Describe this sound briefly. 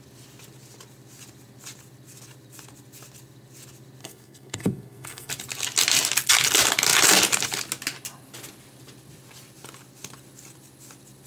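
A trading card pack's wrapper being torn open and crinkled by hand, in two bursts.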